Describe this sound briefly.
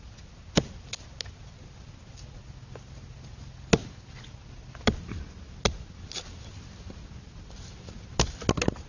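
Hatchet chopping wood on a log: sharp, separate strikes at an uneven pace.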